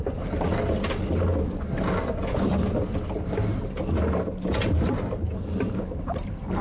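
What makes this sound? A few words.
water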